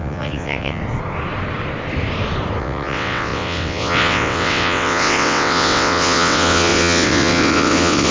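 Electric-powered 86-inch RC Skyraider model making a low pass: the whir of its motor and large propeller swells over several seconds and is loudest near the end as it flies close.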